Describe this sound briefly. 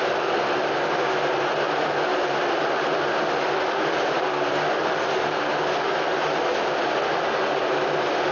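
Several motocross motorcycles circling inside a steel mesh globe of death, their engines running together as one loud, steady engine noise.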